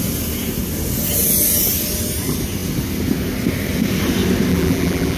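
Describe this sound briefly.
Double-deck electric train moving along the station platform: a steady rumble of wheels on rail.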